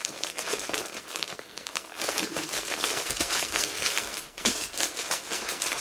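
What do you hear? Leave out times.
Newspaper crinkling and rustling under young puppies' paws as they scramble and play on it, an irregular run of scratchy rustles and small clicks.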